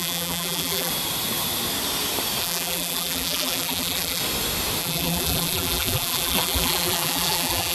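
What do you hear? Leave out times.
Parrot AR.Drone quadcopter in flight, its four brushless motors and propellers giving a steady high whine over an airy hiss, the pitch wavering as it manoeuvres.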